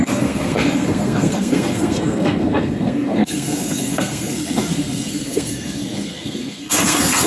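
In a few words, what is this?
steam train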